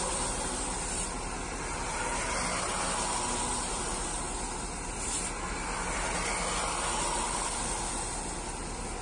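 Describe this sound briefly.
Column of Russian army six-wheel-drive trucks driving past one after another on a wet road.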